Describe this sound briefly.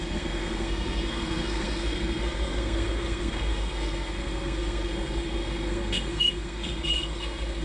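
Steady engine hum and road noise from a vehicle cruising at motorway speed.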